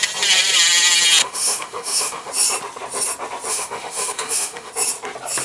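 Electric nail grinder whirring against a bullmastiff's nail, its pitch wavering, stopping after about a second and a half. Then a rhythmic rasping about three times a second, from a de-shedding brush drawn through the dog's coat while he pants.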